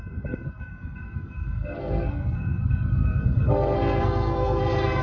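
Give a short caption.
BNSF freight train's locomotive air horn sounding for a grade crossing.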